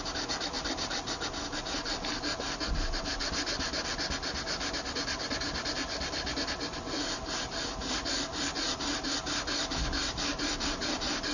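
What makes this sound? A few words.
crayon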